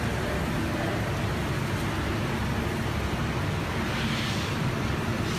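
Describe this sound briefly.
Steady machinery noise from a running feed-processing line: a continuous mechanical drone with a low hum, broken by a few brief clicks.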